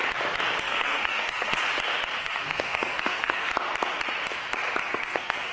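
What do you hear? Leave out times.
Audience applauding.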